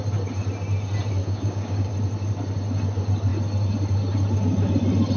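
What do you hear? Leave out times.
Khoya making machine running: a steady hum and rumble from its motor-driven scraper stirring milk in the stainless steel pan.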